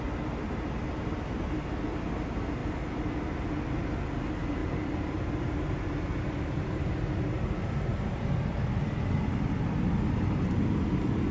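Inside a semi-truck's cab, a steady low rumble of a running engine with a faint hum, growing slightly louder over the last few seconds.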